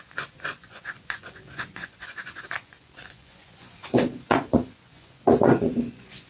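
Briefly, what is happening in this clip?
Metal plier halves being handled and set down on a workbench.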